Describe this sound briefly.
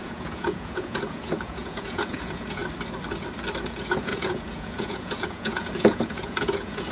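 A metal utensil whisking Dalgona coffee mix by hand in a ceramic bowl: a fast, faint run of clicks and scrapes against the bowl.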